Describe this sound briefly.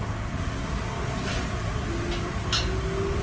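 Inside an electric train pulling away.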